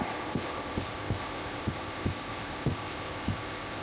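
Felt-tip marker writing on a board: a run of short, dull knocks, about two a second, as the letters are stroked on, over a steady faint electrical hum.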